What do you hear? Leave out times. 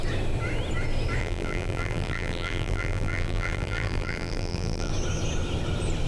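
Turkey calling in the woods.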